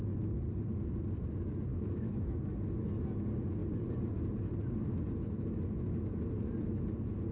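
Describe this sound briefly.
Steady cabin noise inside a Boeing 737-800 in flight: a constant low drone of its CFM56 engines and the airflow, unchanging throughout.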